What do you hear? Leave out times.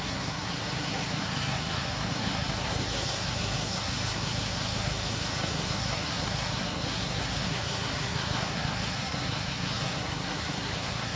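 Engine of a trailer-mounted Pump Puller hose-reel rig running steadily.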